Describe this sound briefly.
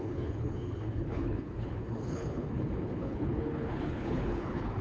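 Hankyu electric train running on the tracks behind a roadside noise wall: a steady rumble.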